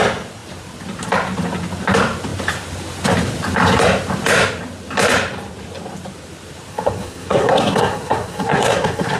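Rummaging through craft supplies in search of an ink re-inker: irregular clicks, clacks and knocks of small hard items being moved about and set down, busier near the end.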